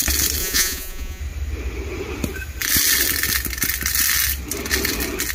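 Chunky glitter shaken from a flip-top shaker jar, pattering onto paper and a tumbler coated in wet epoxy as a fine crackly hiss. It comes in two shaking spells with a quieter break of about two seconds between them.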